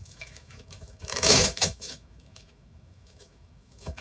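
Packaging being handled: faint rustles and small clicks, with one loud rip or crinkle lasting about half a second, about a second in.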